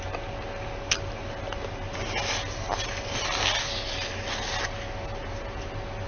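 Hands rubbing together in a rustling scrape for about two and a half seconds, after a single light click about half a second in, over a faint steady hum.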